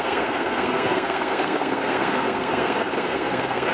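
Westland Sea King HU4 helicopter hovering, its rotors and twin turboshaft engines making a steady rush of noise with a low held hum in it.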